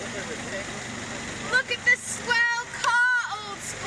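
An open vintage-style roadster's engine running steadily with a low rumble. From about halfway, high-pitched excited voices call out over it.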